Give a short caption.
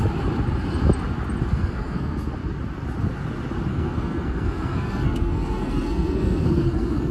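Wind buffeting the microphone over a steady low rumble of vehicle noise.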